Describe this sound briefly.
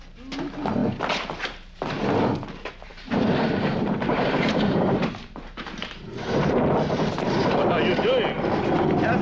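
Heavy furniture being shoved and dragged about on a hard floor.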